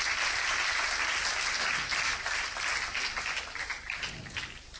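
Audience applauding: many hands clapping together, thinning to a few scattered claps from about three and a half seconds in and dying away near the end.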